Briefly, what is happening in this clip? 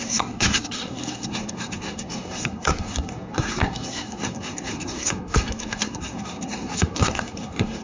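A deck of tarot cards being shuffled by hand: cards slapping and sliding against each other in quick, irregular clicks, with short pauses.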